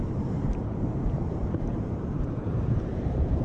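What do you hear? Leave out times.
Steady wind rumble on the action camera's microphone mixed with surf washing over the sand.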